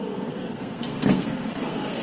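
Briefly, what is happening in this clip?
Electric commuter train accelerating from a stop: the traction motor whine rises slowly in pitch over the running rumble of the wheels.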